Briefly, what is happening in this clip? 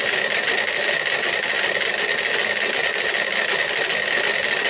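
About thirty small mechanical pendulum metronomes ticking together out of step, their clicks running into one dense, steady clatter.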